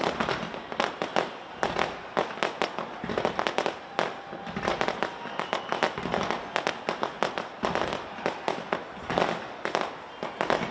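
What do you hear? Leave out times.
Fireworks display.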